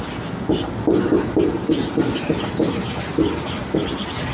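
Marker pen writing on a whiteboard: a run of short, irregular strokes and taps of the tip on the board.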